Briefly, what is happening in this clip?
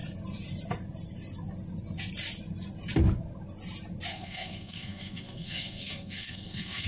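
Paper towel rustling.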